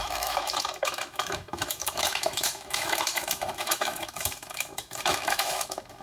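Hard plastic toy packaging clicking and crackling in quick, irregular snaps as a small figure is worked out of it.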